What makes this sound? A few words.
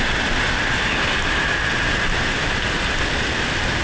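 road traffic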